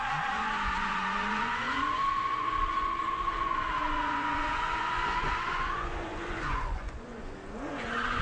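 Heard from inside the cabin, the Toyota Chaser drift car's tyres squeal through a slide while its engine revs up and down. The squeal drops away about six seconds in and starts again near the end.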